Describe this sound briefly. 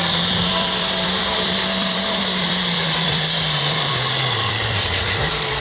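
Light limited super stock pulling tractor's engine running loud at full power under load, pulling the sled. Its pitch holds and climbs a little.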